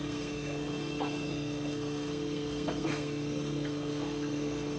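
Steady electrical mains hum, with a few faint knocks as someone climbs a metal ladder, about a second in and twice around three seconds in.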